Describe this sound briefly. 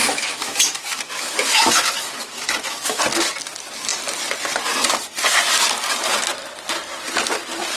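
Plastic wrapping crinkling and rustling, with cardboard and styrofoam packing scraping and knocking, as a boxed speaker system is unpacked by hand.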